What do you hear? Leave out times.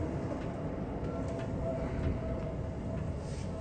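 Yellow Seibu Shinjuku Line electric train running, heard from behind the cab's front window: a steady low rumble of wheels and running gear with a faint steady hum.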